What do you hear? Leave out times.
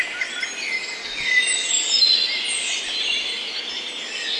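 Small songbirds singing and chirping.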